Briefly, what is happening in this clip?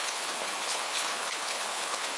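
Steady rain falling: an even hiss scattered with sharp ticks of individual drops.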